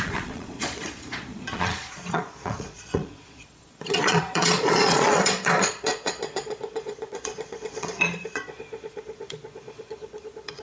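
Measuring cups clinking against a stainless steel bowl, a louder noisy stretch a little after three and a half seconds in, then a silicone spatula stirring a liquid marinade in the steel bowl: a rhythmic scraping about four strokes a second, the bowl ringing faintly. The scraping is the sugar not yet dissolved in the marinade.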